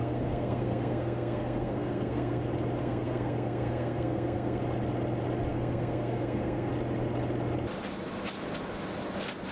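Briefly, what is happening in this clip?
1977 Gleaner M2 combine running with shelled corn pouring from the fill auger into the grain tank: a steady machine hum over a constant low drone.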